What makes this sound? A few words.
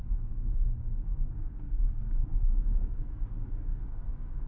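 car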